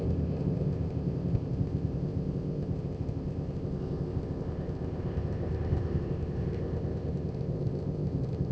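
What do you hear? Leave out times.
Steady cabin noise of a Boeing 717 airliner in flight, heard from inside by a window seat: an even, deep rumble of the rear-mounted Rolls-Royce BR715 turbofan engines and the airflow over the fuselage.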